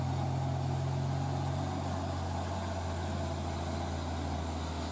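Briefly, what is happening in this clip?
Diesel engines of Hino dump trucks loaded with rock, running under load as they climb a long, steep grade.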